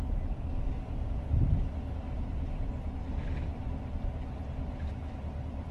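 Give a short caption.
Vehicle engine idling with a steady low hum.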